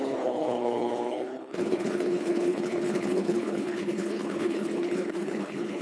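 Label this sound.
motorcycle engine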